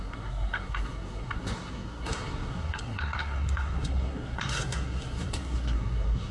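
Ratchet and socket on a 17 mm oil-pan drain plug, ticking and clicking in scattered sharp metal ticks as the plug is threaded in and run down. A low steady hum comes in about two and a half seconds in.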